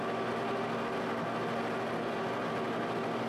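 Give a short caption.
Giddings & Lewis horizontal boring mill running, its spindle turning an end mill that cuts a clearance notch into a camshaft so stroker-crank connecting rods can clear it. A steady machine hum carries several constant whining tones.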